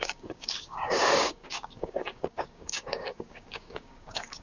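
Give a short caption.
Close-miked eating: wet mouth clicks and chewing as braised corn on the cob and rice are bitten and chewed.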